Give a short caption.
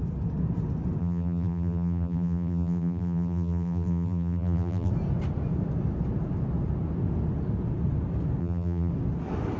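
Steady low drone of an Airbus A350-900 cabin in cruise: engine and airflow noise heard from a passenger seat.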